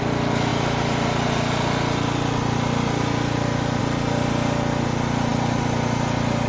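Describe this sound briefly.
Riding lawn mower's engine running steadily as the mower is driven.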